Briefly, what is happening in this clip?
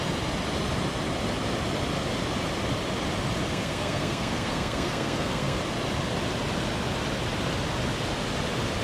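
Small waterfall swollen with muddy floodwater, pouring over rock and churning in the pool below: a loud, steady rush of falling water.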